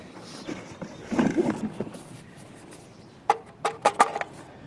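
Magazine being worked into the magazine well of an ATI Galil ARM replica rifle: a low rough noise about one and a half seconds in, then a quick cluster of sharp clacks as the mag is rocked and pushed home. The magazine is a very tight fit and barely latches.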